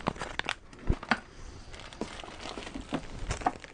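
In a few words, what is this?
packaging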